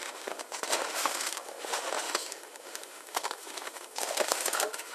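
Crumpled aluminium foil crinkling and crackling in irregular bursts as metal tongs work inside the foil packet.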